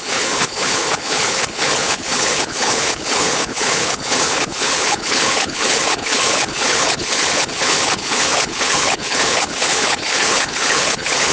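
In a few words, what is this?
paper bowl machine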